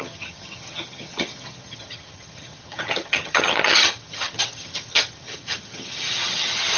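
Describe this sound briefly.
Hold-down clamps on a CNC wasteboard being loosened and moved.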